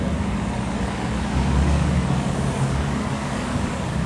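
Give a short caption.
Tower ladder fire truck's diesel engine idling steadily, a continuous low rumble.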